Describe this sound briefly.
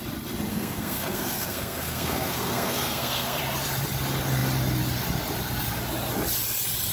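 Water from a garden hose.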